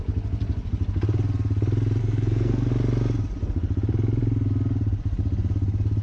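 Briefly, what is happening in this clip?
Off-road motorcycle engine running under the rider.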